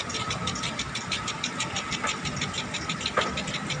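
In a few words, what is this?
sprinkler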